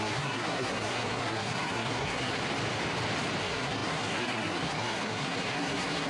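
Large standby generator set's engine running steadily and loudly after a test start on its serviced starter battery, a constant low hum under a broad mechanical noise.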